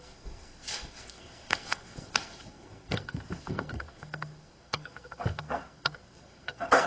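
Irregular light clicks and taps from objects being handled, with a louder rustle about six and a half seconds in.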